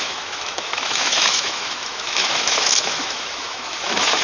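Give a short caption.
Dry banana leaves and undergrowth rustling and crackling as they are handled.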